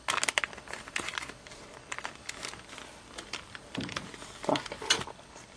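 Clear plastic packet crinkling and rustling in irregular bursts as it is opened by hand and the strip of FBS fingerboard grip tape inside is pulled out.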